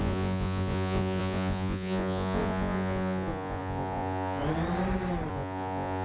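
3DR Solo quadcopter's motors and propellers buzzing steadily, then a brief knock about two seconds in as it sets down in tall grass. The props keep spinning after touchdown, their buzz wavering up and down in pitch.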